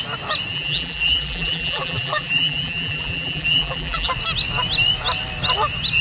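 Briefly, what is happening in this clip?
Outdoor ambience.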